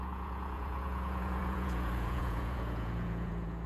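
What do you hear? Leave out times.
Old vehicles driving past one after another with engines running over a steady low engine hum.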